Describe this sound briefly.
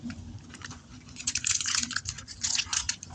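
A person chewing a crunchy snack.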